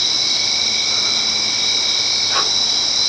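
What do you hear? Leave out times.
A night chorus of crickets and other insects, trilling steadily at several high pitches.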